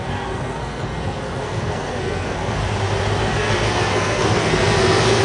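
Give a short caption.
Steady rushing background noise with a faint low hum, slowly growing louder.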